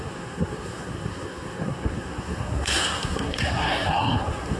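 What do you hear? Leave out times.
A pitched baseball smacking into the catcher's mitt.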